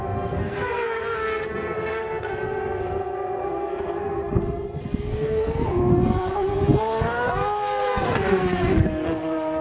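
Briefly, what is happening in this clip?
Racing motorcycles running flat out, their engine notes held high.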